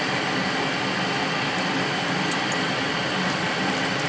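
Egg-dipped chicken pieces frying in hot oil in a karahi: a steady sizzle.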